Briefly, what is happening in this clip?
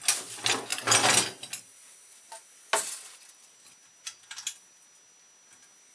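Hammer blows driving new wooden handles onto a wheelbarrow's steel frame.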